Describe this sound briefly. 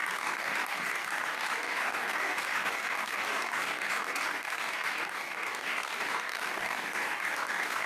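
Audience applauding steadily after a choral performance.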